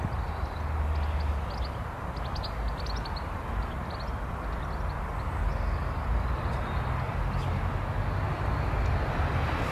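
Steady outdoor background rumble and hiss, with a few faint short high chirps about two and a half seconds in.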